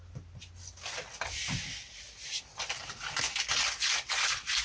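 Self-adhesive sealing tape and its backing film being peeled and handled: rapid scratchy rustling and crackling that grows louder through the second half.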